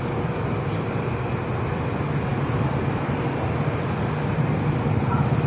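Steady street traffic noise: a continuous low rumble of vehicle engines, growing a little louder near the end.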